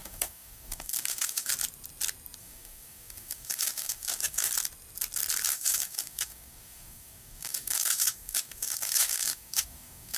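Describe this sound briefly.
A plastic 3x3 speedcube being turned fast by hand, a rapid clacking rattle of turns.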